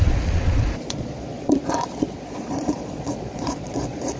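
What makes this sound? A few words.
cooking pot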